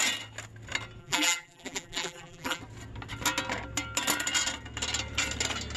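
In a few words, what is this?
scrap metal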